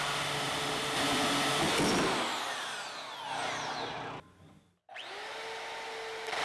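DeWalt DWM120K deep-cut portable bandsaw running at a steady pitch, then released about two seconds in and winding down. After a short gap it starts again and spins back up to speed.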